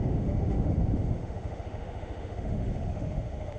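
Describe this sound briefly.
Motorcycle engine running at low road speed through town.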